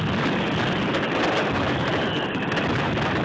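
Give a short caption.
Mascletà firecrackers going off in a dense, unbroken barrage, the bangs so close together that they merge into one continuous loud noise, while aerial shells burst overhead.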